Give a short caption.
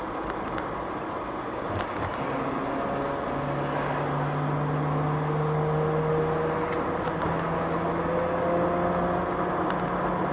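In-cabin sound of a 1989 Mercedes 300 TE 4MATIC with its 3.0-litre straight-six, driving in town.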